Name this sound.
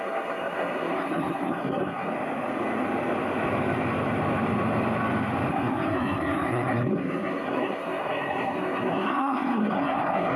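freight train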